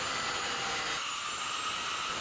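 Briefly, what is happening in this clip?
Electric angle grinder running steadily with a high motor whine, its disc grinding the steel of a kukri blade.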